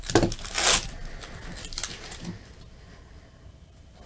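Foil wrapper of a 2020 Topps Series 2 baseball card pack being torn open and crinkled: a few short rips within the first second, then faint rustling that dies away.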